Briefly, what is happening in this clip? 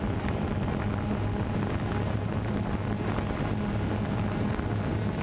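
DJI Phantom 2 quadcopter's motors and propellers humming steadily at one low pitch, picked up by the GoPro mounted on the drone, with wind buffeting the microphone.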